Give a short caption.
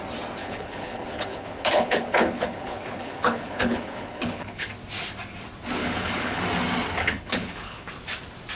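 Wooden jig parts and a log knocking and sliding on a metal bandsaw table.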